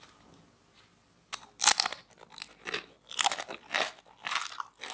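A crisp fried waffle-cut potato chip is bitten with a sharp snap and crunch, then chewed in a run of repeated crunches. The first second and a half is faint.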